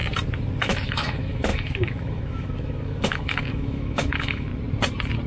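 A large bolo knife chopping into the thick, knobbly rind of a whole jackfruit. It makes a run of sharp chops, about one a second.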